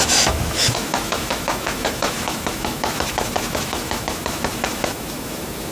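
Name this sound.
hands patting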